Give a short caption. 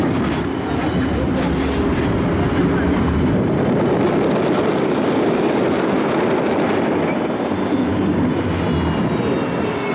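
Siemens Combino low-floor tram running on the rails, with a steady rumble and a steady high-pitched wheel squeal.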